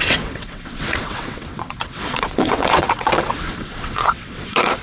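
Fishing tackle being handled close to the microphone: irregular crinkling, rustling and clicks, with the sharpest clicks about two and a half and four and a half seconds in.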